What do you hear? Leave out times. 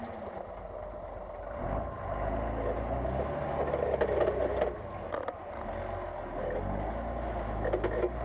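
Engine of a lifted Jeep Cherokee on huge mud tyres running under heavy load and revving up and down. The wheels churn through deep mud and slush.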